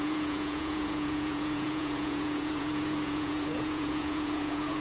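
Electric pedestal fan running, giving a steady, even motor hum.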